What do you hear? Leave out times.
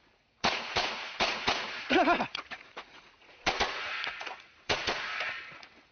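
Pistol shots fired in a competition string.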